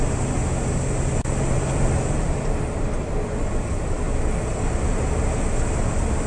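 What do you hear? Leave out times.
Steady drone of a lorry's engine and road noise at motorway speed, heard inside the cab.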